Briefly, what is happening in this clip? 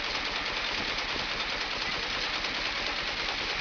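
Aultman Taylor 25-75 steam traction engine running steadily while driving a belt-driven brake dynamometer, its exhaust beating fast and evenly.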